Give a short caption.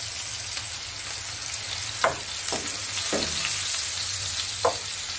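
Sliced onion and green chilli sizzling in hot oil in a nonstick frying pan, a steady hiss.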